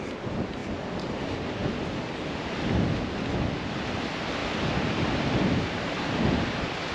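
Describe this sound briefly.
Sea waves washing against a rocky shore, mixed with wind rushing over the microphone; the rushing swells and eases and changes abruptly a few times.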